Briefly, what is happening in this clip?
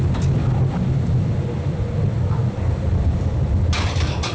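Stainless wire grill racks clattering and scraping against metal trays and the grill oven.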